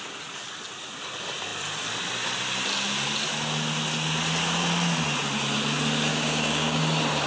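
A motor vehicle's engine hum grows steadily louder from about one and a half seconds in and then holds, over a steady outdoor hiss.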